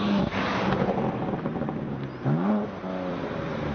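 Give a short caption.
BMW M2 Competition's twin-turbo 3.0-litre inline-six revving hard through a deep, muscly exhaust note as the rear tyres spin, with tyre noise underneath.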